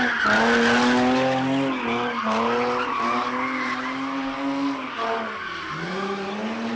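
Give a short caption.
Car engine held at high revs during burnouts and donuts, its pitch rising and falling as the throttle is worked, with the tyres squealing as they spin on the pavement.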